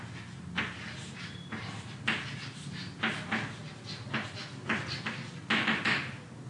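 Chalk writing on a blackboard: a run of short, sharp taps and scratches as letters are chalked, a few strokes a second, irregularly spaced, the loudest strokes near the end.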